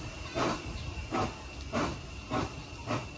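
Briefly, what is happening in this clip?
Austerity 0-6-0 saddle tank steam locomotive pulling away.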